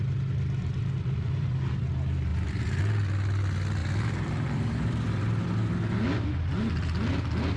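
Monster truck engines running loud and steady as the trucks drive across the arena, with a run of short revs rising in pitch over the last two seconds.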